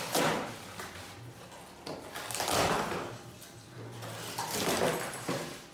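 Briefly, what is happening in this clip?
Caracal tearing and chewing at a cardboard box, shoving it across the floor: a series of irregular rips, crunches and scrapes of cardboard.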